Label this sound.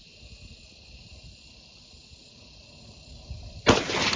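rifle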